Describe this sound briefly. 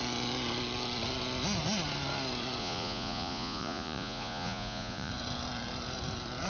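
Small nitro engine of a VRX-2 RC buggy running, with a few short revs up and down on light throttle.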